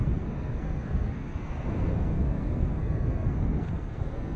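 Wind and spray buffeting the microphone in gusts, over the steady rush of Niagara Falls' water plunging into the churning river.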